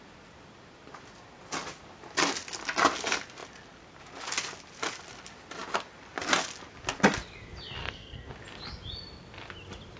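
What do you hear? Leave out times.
Timber planks knocking and clattering as softwood shed floor joists are handled and laid down, in irregular wooden knocks of varying loudness.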